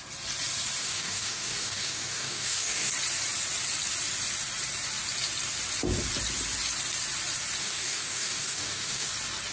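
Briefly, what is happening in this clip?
Chicken breast pieces sizzling as they fry in hot oil in a nonstick frying pan. The sizzle grows louder as more pieces go in, and a few knocks against the pan stand out above it.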